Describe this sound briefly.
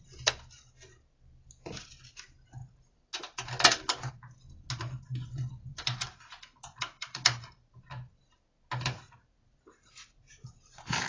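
Small clicks and scrapes of a hand tool turning screws and of metal parts being handled as the fuel tank is fastened onto a small petrol generator.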